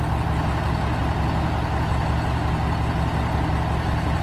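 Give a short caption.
Diesel engine of a JR Shikoku 1000 series railcar idling steadily while the car stands at a platform.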